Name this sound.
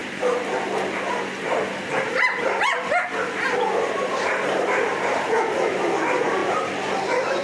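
dog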